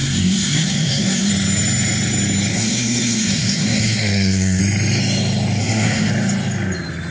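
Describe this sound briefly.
Off-road vehicle's engine revving hard under load while pulling a stuck vehicle out on a tow strap.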